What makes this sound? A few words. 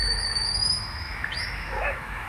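sheep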